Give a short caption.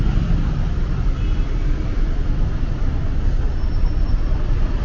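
Busy city street traffic.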